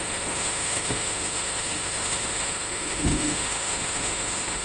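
Slices of queso fresco frying in a dry pan with no oil, a steady sizzle.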